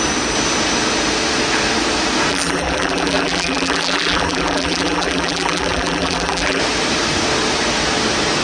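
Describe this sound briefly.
Doosan Puma 2600 CNC lathe running with a steady machine hum and a constant low tone.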